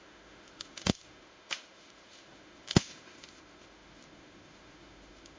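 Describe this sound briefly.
A machete blade chopping and splitting thin dry sticks.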